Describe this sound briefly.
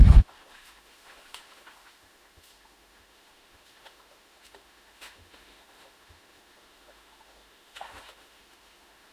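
Shallow stream water trickling, with scattered small splashes as water spinach is rinsed in it by hand.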